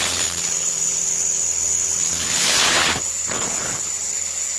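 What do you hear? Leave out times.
Align T-Rex 500 electric RC helicopter in flight, heard from a camera on its nose: a steady high whine from its motor and drivetrain, with rushes of rotor wash and wind noise that swell and fade several times as it manoeuvres.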